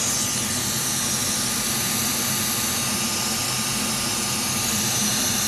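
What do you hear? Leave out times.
Hot air rework station blowing a steady hiss over a chip to melt its solder for removal, with a constant low fan hum beneath.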